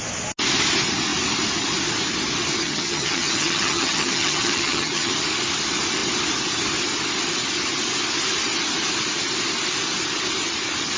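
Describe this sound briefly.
Heavy, steady rushing of a waterfall in flood, swollen brown water pouring down and spreading across the road below.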